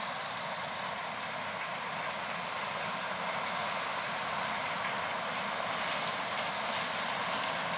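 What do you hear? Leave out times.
Claas Lexion 770 combine harvester running while its unloading auger pours maize into a trailer beside a JCB Fastrac tractor.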